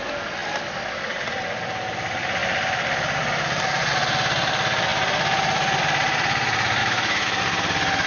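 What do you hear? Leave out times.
Street traffic noise with vehicle horns.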